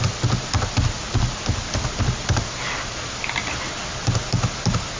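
Keystrokes on a computer keyboard: a quick run of typing, a pause of about a second and a half, then another short run near the end.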